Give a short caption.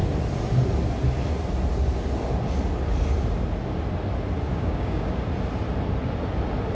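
Toronto TTC T1 subway car running through the tunnel just after leaving a station, heard from inside the car: a steady low rumble of steel wheels on rail.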